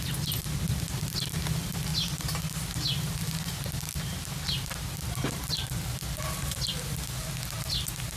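Irregular sharp crackles and clicks, with short high chirps from birds recurring about once a second over a steady low hum.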